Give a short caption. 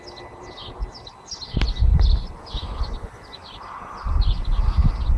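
Small songbirds chirping in quick, repeated short calls.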